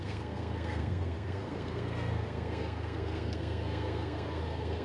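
Motorbike engine running steadily, heard from on the bike, a constant low drone with a faint thin whine above it.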